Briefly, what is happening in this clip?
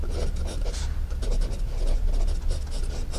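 Mechanical pencil writing on lined notebook paper: quick, scratchy strokes in an irregular run, with a few longer sweeps here and there.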